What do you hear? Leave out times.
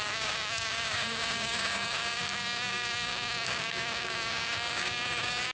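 Lake snails grilling on a charcoal grill.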